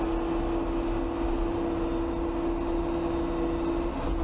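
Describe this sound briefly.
Chinese front loader's diesel engine working, heard from inside the cab.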